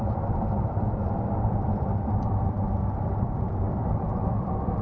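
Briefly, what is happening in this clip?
Single-engine light airplane's piston engine and propeller running, heard inside the cockpit as a steady, even drone while the plane rolls along the runway and onto the taxiway.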